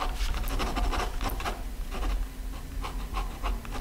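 Pen scratching on toned paper in many quick, short, irregular strokes as texture is worked into an ink drawing.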